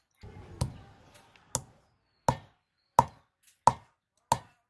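Wooden pestle pounding cumin seeds on a grooved stone grinding slab, six sharp knocks at an even pace of about one every 0.7 s. A short rustle of a paper packet comes just before and around the first knock.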